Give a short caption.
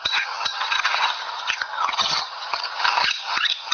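A spoon clinks and scrapes against a glass bowl of sesame seeds mixed with yogurt and passion fruit, close to the microphone, alongside crunchy chewing of the seeds. It comes as a dense, unbroken run of small clicks and crackles.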